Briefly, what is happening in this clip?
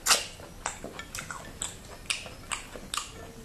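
Close-up eating sounds: fingers squishing a ball of oat fufu in peanut butter soup, and wet mouth clicks and smacks.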